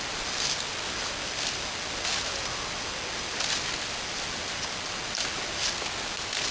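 Swiss Army knife scraping and shaving along a wooden stick in about ten short, irregular strokes, over a steady background hiss.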